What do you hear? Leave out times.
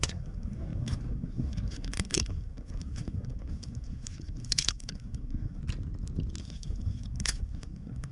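Small campfire of dry sticks crackling.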